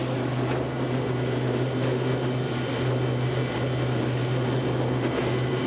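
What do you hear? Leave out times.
Wire straightening and cutting machine running: a steady, loud motor hum with constant mechanical noise.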